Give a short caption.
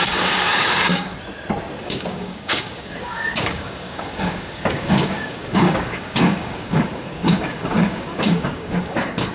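GWR steam locomotives.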